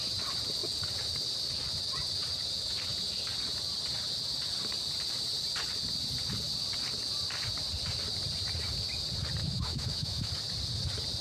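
Steady, high-pitched chorus of insects. Irregular low thumps come in near the end.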